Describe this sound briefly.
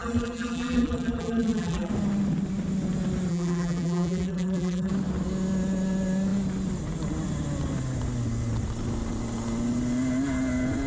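Rotax 125cc single-cylinder two-stroke kart engine at race speed, heard onboard. Its pitch keeps rising under throttle and dropping as the driver lifts off for corners, several times over.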